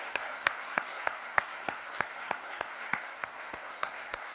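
Audience applauding to welcome a speaker, with one clapper close to the microphone standing out in sharp, even claps about three a second.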